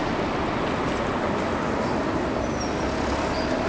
Rue de la République, Saint-Denis, France - Marché St Denis (no market)
This recording is one of a series of recording, mapping the changing soundscape around St Denis (Recorded with the on-board microphones of a Tascam DR-40).
25 May